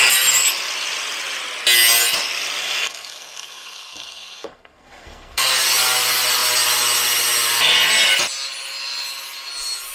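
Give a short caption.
Steel plate being ground round by hand against a power disc sander, a harsh grinding noise of abrasive on steel.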